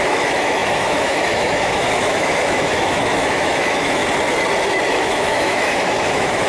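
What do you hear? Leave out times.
A British Rail Class 92 electric locomotive hauling a freight train approaches and passes at speed.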